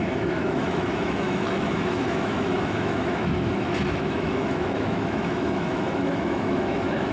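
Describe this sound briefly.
A power saw running steadily, cutting through a 2x6 framing stud, with a few sharp knocks along the way.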